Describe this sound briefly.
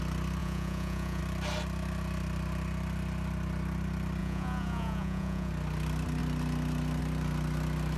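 Small petrol engine of a red walk-behind rotary tiller running steadily while its tines churn through wet concrete.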